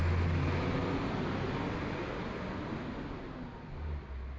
Walking through the old neighborhoods, Walking on the street, About to be completely demolished the old community, Binaural recordings, Zoom H6+ Soundman OKM II
Huangpu, Shanghai, China, 1 December, 12:41